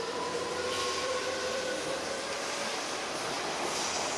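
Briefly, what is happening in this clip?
Odakyu 5000-series electric train pulling out and running past close by, its traction motors whining in several steadily rising tones as it gathers speed, over the rumble and clatter of the wheels on the rails.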